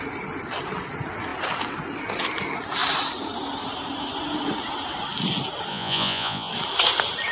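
Insects chirring in one steady high-pitched trill, with a walker's footsteps sounding at an irregular pace.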